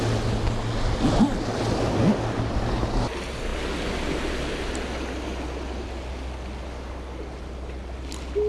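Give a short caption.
Ocean surf washing and breaking against the rocks of a jetty, a steady noisy wash.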